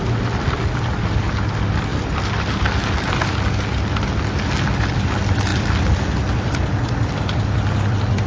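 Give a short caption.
1954 Chevrolet 3100 pickup's straight-six engine running at low speed as the truck drives slowly past, a steady low hum. A bird gives a few short falling chirps.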